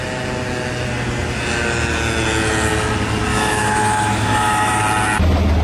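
A steady engine drone with its pitch slowly rising. About five seconds in it gives way suddenly to a loud low rumble.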